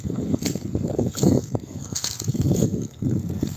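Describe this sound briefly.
Phone-microphone field sound: a loud, irregular low rumbling noise with indistinct voices beneath it.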